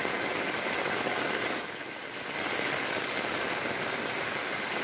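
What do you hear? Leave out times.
Heavy rain falling steadily, with water pouring off roof edges and running over the ground.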